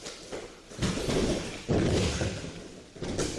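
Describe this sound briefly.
Grapplers' bodies thudding and scuffling on gym mats.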